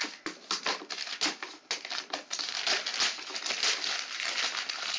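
Rapid, irregular crunching and crackling rustle close to the microphone.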